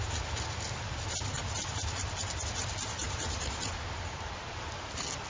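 Knife blade scraping dry ivy aerial rootlets off a tree trunk in quick rasping strokes, about four a second. The scraping stops about three and a half seconds in, and a short burst of strokes follows near the end.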